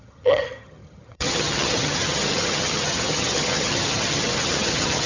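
Steady hiss like static, cutting in abruptly about one and a half seconds in and holding level; before it, one short faint sound about half a second in.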